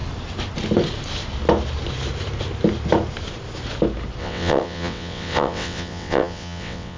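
Hard wooden knocks, about eight at uneven spacing, roughly one a second, over a low steady rumble.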